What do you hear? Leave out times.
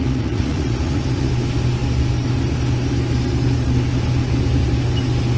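Case IH Axial-Flow combine running steadily under harvest load while it unloads corn into a grain cart. It is a loud, even low drone with a faint whine above it.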